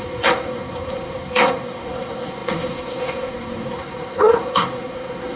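Metal tongs clacking and scraping on a steel BBQ hotplate while cooked prawns are picked up. There are five short clacks, and the loudest two come close together near the end.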